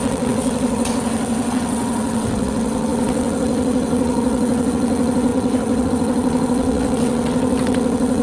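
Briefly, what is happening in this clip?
An engine idling steadily: a continuous, even drone that holds the same speed throughout.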